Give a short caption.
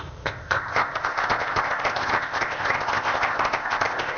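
Audience applauding.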